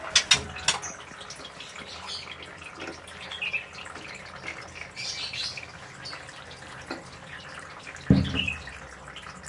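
Water poured from a plastic bucket onto the sand floor of a bird aviary, splashing and dripping as the sand is soaked, with a louder low thump a little after eight seconds. Caged birds give short chirps now and then.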